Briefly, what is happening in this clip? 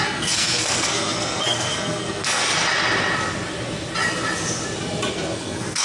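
Loaded barbell clanking against the steel pins of a power rack, with weight plates clinking, in several irregular knocks during rack pulls.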